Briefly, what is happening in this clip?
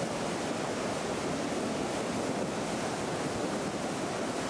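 River in flood: fast, muddy floodwater rushing and churning, with a loud, steady noise of water. The water surges and sprays against the side of a bridge.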